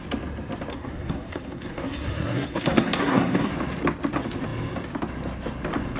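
Hands handling the plastic body of an Epson EcoTank inkjet printer, feeling for a catch: faint small clicks and knocks, with a brief rustling stretch about two and a half seconds in.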